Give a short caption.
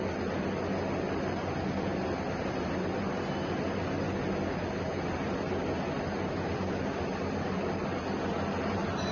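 Large Kirloskar centre lathe running steadily with its spindle at slow speed: an even machine hum under a steady wash of mechanical noise, with no change in pace.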